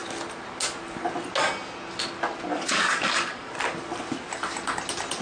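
Scattered clicks and knocks of metal and plastic parts as gloved hands work at the fuel rail and injectors of a GM 3800 V6, with a few sharper knocks about a second and a half and three seconds in.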